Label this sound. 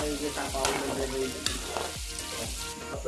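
stir-frying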